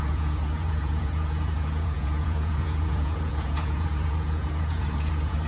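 A steady low hum, with a few faint light clicks over it.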